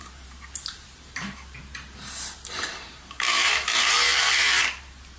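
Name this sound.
electric toothbrush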